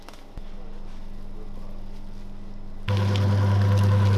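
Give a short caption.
Butcher-shop work sounds: plastic cling film pulled and torn across a stainless wrapping machine in short scratchy bursts.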